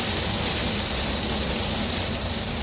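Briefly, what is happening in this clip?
Heavy storm surf breaking over shoreline rocks, a continuous wash of crashing waves, with wind rumbling on the phone's microphone.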